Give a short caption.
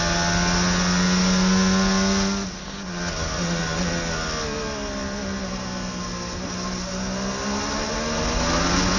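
Onboard sound of an IndyCar's Honda twin-turbo V6 at racing speed, the revs climbing and falling with each gear change.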